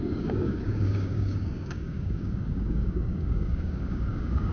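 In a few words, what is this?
street traffic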